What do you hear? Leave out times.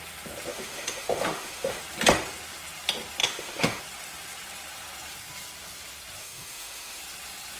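Chicken pieces sizzling in oil in a wok, stirred with a wooden spatula that knocks against the pan several times.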